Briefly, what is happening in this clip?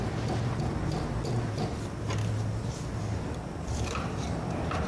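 Scattered light metallic clicks and taps of hand tools working among engine parts, irregular rather than a steady rhythm, over a low hum.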